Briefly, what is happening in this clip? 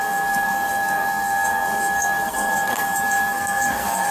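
Slot-loading optical drive of a Late 2008 aluminium MacBook making faint irregular ticking over a steady whine.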